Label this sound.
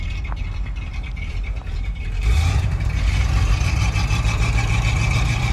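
truck engine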